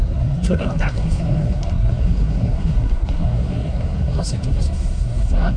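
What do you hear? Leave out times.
Vehicle driving on a snow-covered road, heard from inside the cabin: a steady engine and road rumble with a steady high whine running through it, and a few brief fragments of voice.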